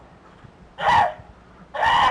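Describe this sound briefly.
A person's loud, shrill squawking screams in about ten short bursts, like a rooster or chicken being imitated.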